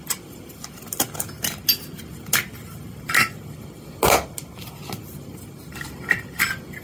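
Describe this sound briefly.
Scattered metallic clicks and clacks of a Zippo case and its rechargeable arc-lighter insert being handled, the insert taken out of the steel case and fitted back in. The clicks come at irregular spacing.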